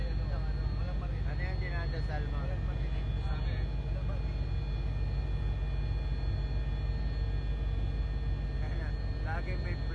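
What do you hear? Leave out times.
Helicopter cabin noise in flight: a loud, steady drone from the rotor and engine, deep and constant, with a steady high whine over it.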